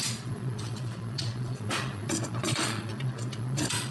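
Hand tools on the hitch bolts: a socket and wrench giving irregular metal clinks and clicks, about eight in all, over a steady low hum.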